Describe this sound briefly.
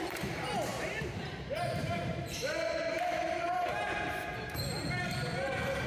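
Basketballs bouncing on a hardwood gym floor during a youth game, with players and spectators calling out over it, all echoing in a large hall.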